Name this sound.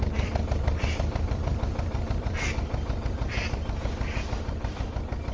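boat engine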